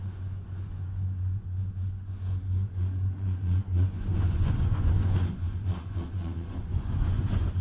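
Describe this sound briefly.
Gondola lift cabin running along its cable.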